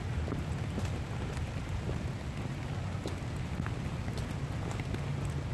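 Steady, hard rain falling on the forest foliage and the trail, with two sharp taps about half a second in and near four seconds in.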